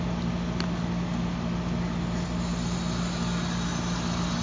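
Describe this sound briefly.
Beef stock poured into a hot pan, sizzling, heard through a television speaker over a steady low hum.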